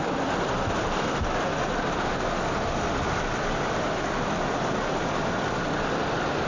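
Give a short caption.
Steady, blurred hubbub of a large exhibition hall full of visitors.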